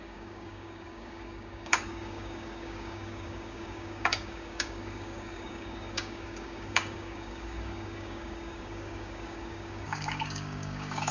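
illy capsule coffee machine, powered through a voltage transformer, on a cleaning cycle: a few sharp clicks over a steady low hum, then its pump buzzes for about two and a half seconds with water running into the glass and cuts off suddenly, the machine failing again.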